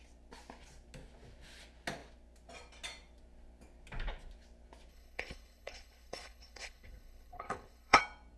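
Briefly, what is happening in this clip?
Kitchen dishes and utensils being handled: scattered light clicks and knocks.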